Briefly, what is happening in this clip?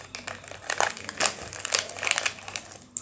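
Crinkly packet wrapper being handled.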